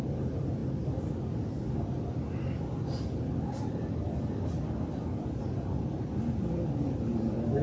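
Steady low hum of greenhouse circulation fans, with a few faint clicks in the middle.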